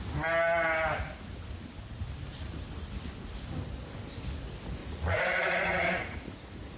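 Sheep bleating twice, each call under a second long, about five seconds apart, over a steady low hiss.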